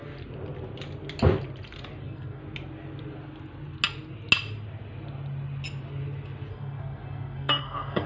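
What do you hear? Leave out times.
A steel spoon clinking against ceramic bowls while jelly cubes are scooped out and dropped onto custard: a dozen or so scattered sharp clinks, with a faint steady low hum underneath.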